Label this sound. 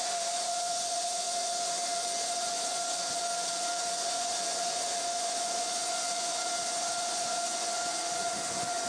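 passenger train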